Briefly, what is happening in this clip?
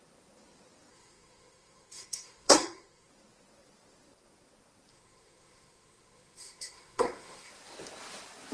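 Harrows Elite 23g 90% tungsten steel-tip darts thrown one at a time into a dartboard.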